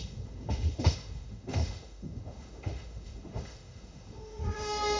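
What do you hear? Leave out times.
Passenger-coach wheels clattering over rail joints in a repeating knock.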